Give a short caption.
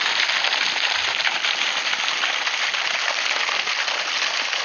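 Water from a pond aeration pump, sprayed into the air from a pipe and pattering back down like rain onto the open water in a hole in the ice.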